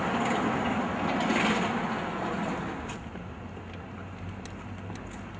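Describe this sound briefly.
A car driving past on the street.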